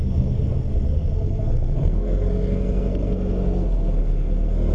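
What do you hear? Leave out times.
Turbocharged 4.8 L LS V8 running at low speed, heard from inside the car's cabin.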